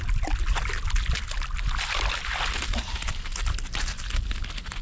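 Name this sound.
water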